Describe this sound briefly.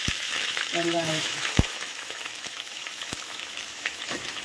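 Hot oil sizzling and crackling in a pot as curry leaves, green chilies and sliced onions fry.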